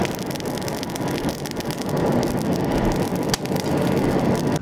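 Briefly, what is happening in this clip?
Several ringing hammer-and-chisel strikes and clinks on a steel motorcycle disc brake rotor.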